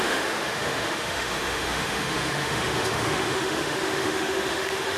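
Steady background hum and hiss, with a constant low tone and no speech.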